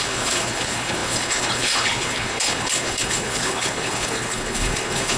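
Hotteok dough balls frying in oil on a flat griddle: a steady sizzle with scattered small crackles over a low hum. Three sharp clicks come in quick succession about two and a half seconds in.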